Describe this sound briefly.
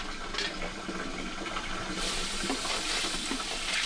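Water pouring and splashing in stretches, with small knocks, while chickens cluck in the background.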